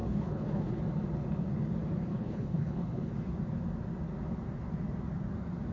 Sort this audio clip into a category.
Soundscapes > Urban